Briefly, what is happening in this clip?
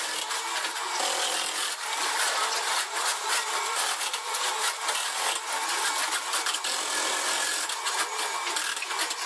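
Sped-up recording of a quarry chain saw cutting into a stone block: steady machine noise full of rapid ticking, with high-pitched, wavering voices over it.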